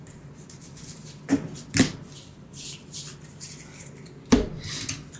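Small card-stock game cards being sorted by hand into piles: soft sliding swishes of cards, with sharp taps about a second in, again half a second later, and once more near the end.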